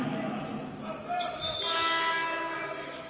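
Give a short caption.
Basketball arena sounds during a break in play.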